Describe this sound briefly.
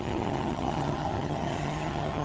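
Small outboard motor on a mini speed boat running steadily at full speed, with wind on the microphone.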